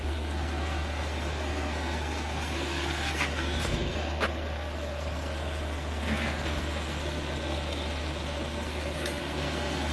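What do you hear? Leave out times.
A steady low machine hum with an even hiss over it, like a running fan or heater.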